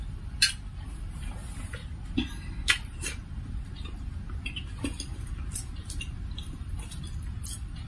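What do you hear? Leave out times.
Close-miked eating sounds.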